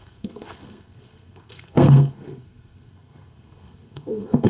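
A plastic water bottle thunks down hard once about two seconds in, then lands with a few lighter knocks near the end: a bottle being flipped and landing.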